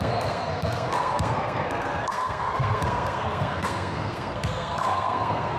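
Volleyballs being hit and bouncing on a hard gym floor, with scattered sharp thumps about every half-second to second. Short sneaker squeaks come in now and then, all echoing in a large hall.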